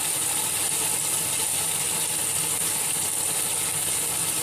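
Onion, tomato and curd masala simmering in a large aluminium pot over a gas flame: a steady hiss with faint, scattered pops.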